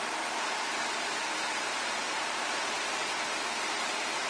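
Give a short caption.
Light aircraft's engine and propeller droning steadily in cruise, heard from inside the cockpit, under a constant rushing hiss of airflow. The engine note stays level throughout.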